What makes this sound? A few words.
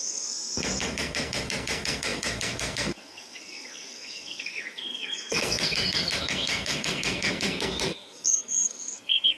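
stick tapping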